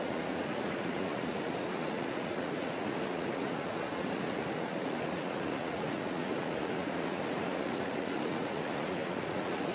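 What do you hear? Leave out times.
Steady, unbroken rush of the Mississippi River pouring over the rock falls and rapids at Chain of Rocks.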